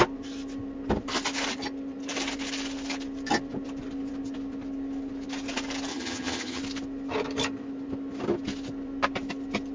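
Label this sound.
kitchen handling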